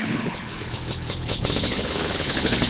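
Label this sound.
car engine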